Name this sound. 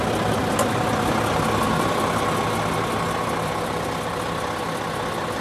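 truck engine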